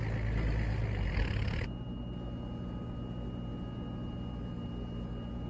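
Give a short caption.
Massey Ferguson 860 combine running steadily while harvesting: its diesel engine and threshing machinery, heard from inside the cab.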